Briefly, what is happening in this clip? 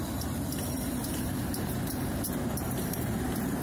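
Freight train led by two GE B23-7 diesel locomotives approaching and passing close by.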